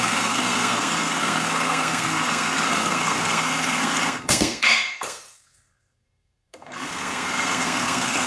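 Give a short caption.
Ideal Fighter Jet toy's electric motor running with a steady hum.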